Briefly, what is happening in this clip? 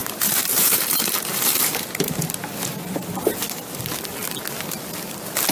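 Plastic packaging crinkling and rustling as it is handled, in three bouts with quieter gaps between.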